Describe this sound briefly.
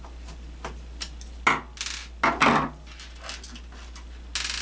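Scattered clicks, taps and scrapes of a small screwdriver and the plastic chassis of a first-generation Bose Wave CD radio being handled on a wooden desk.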